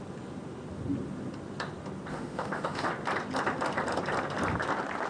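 Audience applauding: scattered claps come in about one and a half seconds in and build into steady applause.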